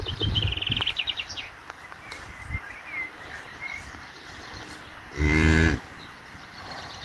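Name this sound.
cow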